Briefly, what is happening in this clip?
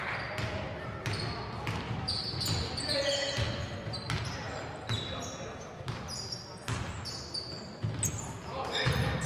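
Basketball game play in a sports hall: the ball bouncing on the hardwood court amid players' shouts and calls, echoing in the large room.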